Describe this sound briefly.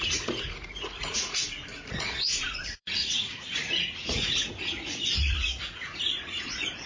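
Budgerigars chirping and chattering continuously in a flock.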